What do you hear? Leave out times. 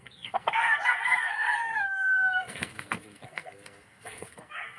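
Gamecock flapping and scuffling in short bouts during exercise.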